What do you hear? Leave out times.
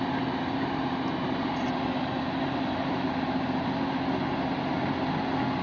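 Tracked excavator's diesel engine running steadily as the machine crawls along a mud track.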